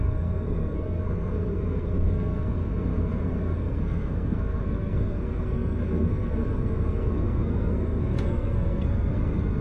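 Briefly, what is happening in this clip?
Steady in-cab engine and road rumble from a Ford F-250 Super Duty pickup with the 6.7 L Power Stroke diesel V8, driving slowly. A couple of short thumps.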